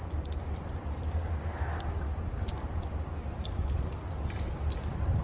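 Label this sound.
wind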